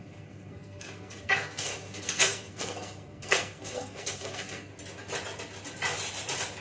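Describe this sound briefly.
Metal spoon and glassware clinking.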